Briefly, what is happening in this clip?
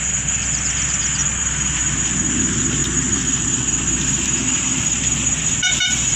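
Outdoor ambience: a steady high-pitched drone like insects.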